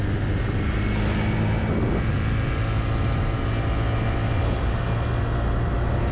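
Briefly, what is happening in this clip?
Scooter engine running under way, its pitch rising and falling with the throttle, under heavy wind rumble on the microphone.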